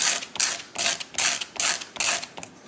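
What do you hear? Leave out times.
The tip of a wooden fork's tine scraped back and forth on coarse sandpaper laid on a hard table.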